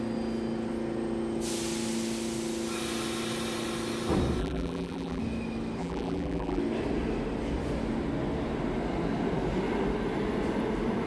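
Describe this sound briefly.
New York City subway train. It hums with steady tones.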